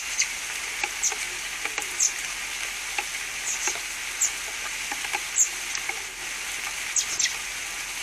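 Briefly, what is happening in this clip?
Steady rain falling on garden shrubs and foliage, a constant hiss broken by frequent short, high ticks and drips.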